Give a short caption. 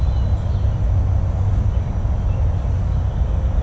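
Songbirds singing over a steady low rumble.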